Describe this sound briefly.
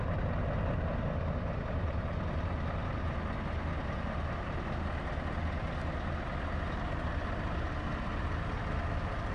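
Scania S650 V8 lorry: a steady broad running noise while it stands.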